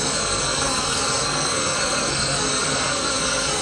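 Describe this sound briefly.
A steady, loud mechanical hum with a whooshing noise underneath runs throughout. Small parts knock a few times.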